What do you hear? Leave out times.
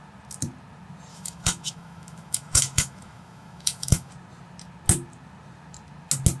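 Plastic LEGO-compatible bricks being pressed and snapped together by hand: dozens of sharp, irregular clicks over a faint steady hum.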